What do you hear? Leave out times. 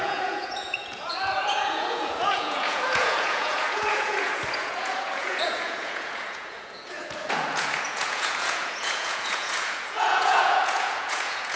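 Basketball bouncing on a hardwood court during play.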